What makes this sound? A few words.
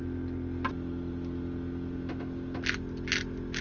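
food preparation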